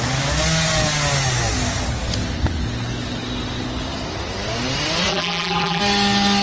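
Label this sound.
power tool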